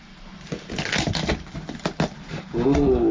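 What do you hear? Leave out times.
Box cutter slicing packing tape on a cardboard box and the tape being pulled off.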